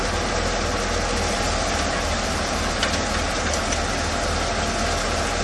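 Fiat 480 tractor's diesel engine running steadily under load, driving a PTO wheat thresher whose spinning drum and fan make a loud, continuous whirring din while pearl millet stalks are threshed.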